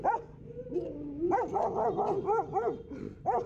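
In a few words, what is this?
dog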